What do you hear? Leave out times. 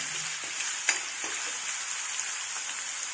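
Crushed garlic and curry leaves sizzling in hot coconut oil in an aluminium kadai for tempering, stirred with a steel spoon.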